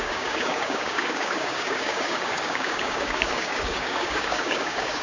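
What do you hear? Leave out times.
Stream water flowing steadily.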